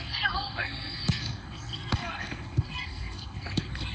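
Sharp slaps of a volleyball being struck by hand, three times in quick succession, the first and loudest just over a second in, with faint voices in the background.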